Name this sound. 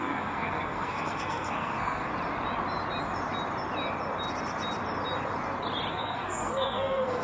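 boat engine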